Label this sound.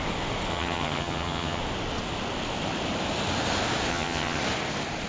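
ocean waves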